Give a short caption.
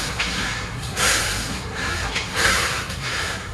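A man breathing hard.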